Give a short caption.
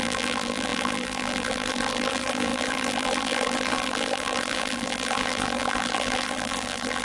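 Spent hops and trub from the bottom of a brewery boil kettle gushing out through the opened drain valve, pouring steadily from a stainless pipe into a floor drain.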